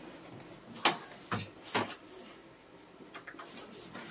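Whiteboard duster wiping the board clean: three short strokes about half a second apart, starting about a second in, then faint handling sounds.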